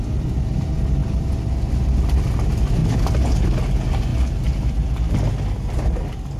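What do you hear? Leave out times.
Road and engine noise heard inside a moving car.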